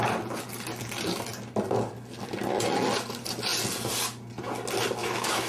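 Wrapping paper rustling and tearing as a present is unwrapped by hand, with a couple of sharp knocks near the start and about two seconds in.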